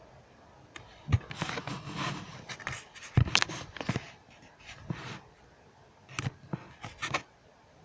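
Irregular scraping and tapping with a few sharp knocks, starting about half a second in and stopping a couple of seconds before the end.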